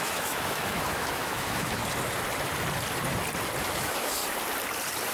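Steady rush of flowing stream water from a trout stream's run, with a low rumble swelling up about two to three and a half seconds in.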